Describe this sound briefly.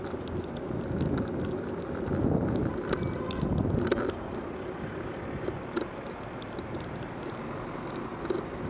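Road and traffic noise from a vehicle moving through wet city streets, with wind buffeting the microphone.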